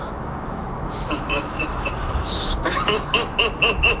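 A man's evil laugh heard through a phone's speaker on a video call: short repeated bursts start about a second in and grow louder near the end.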